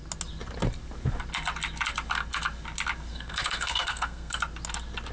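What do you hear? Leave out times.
Typing on a computer keyboard: keys clicking in quick, irregular runs.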